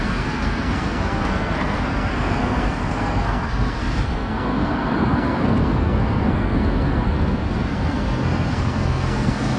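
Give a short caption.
Road traffic passing on a wet city boulevard: a steady noise of cars going by.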